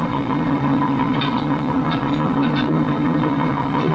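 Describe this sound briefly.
A bus engine idling steadily at the stop.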